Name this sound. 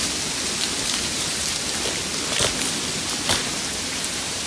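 climbing spurs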